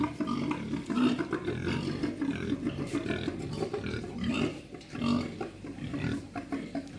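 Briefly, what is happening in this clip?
Pigs grunting over and over, low grunts in a dense unbroken run.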